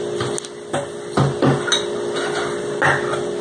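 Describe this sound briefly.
Scattered clinks and knocks of a metal measuring spoon, a plastic bottle and measuring cups being handled and set down on a wooden table.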